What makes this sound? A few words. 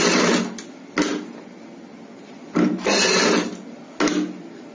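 sewing machine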